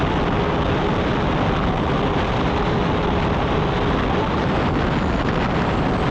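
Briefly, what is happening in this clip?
Unlimited hydroplane's Lycoming T55 turbine engine running under way, a steady high whine over heavy rushing wind and water noise, heard from onboard the boat.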